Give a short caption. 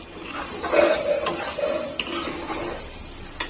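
Steel spatula scraping and clinking against a wok while stirring soya chunks frying in oil, with a steady sizzle underneath.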